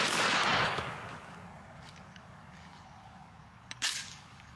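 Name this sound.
shotgun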